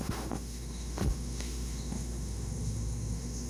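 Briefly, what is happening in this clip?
Steady high-pitched insect drone, with a few sharp knocks and clicks as speared peacock bass are handled on the grass.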